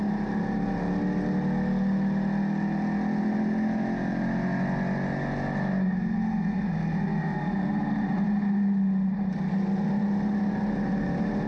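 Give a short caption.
Race car engine heard from inside the cockpit at racing speed, climbing in pitch along each straight and backing off into the turns.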